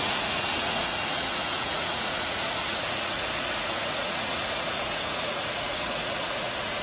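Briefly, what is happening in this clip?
Steady, loud hiss of running BCF yarn production machinery, even and unbroken, with a faint thin whine coming and going.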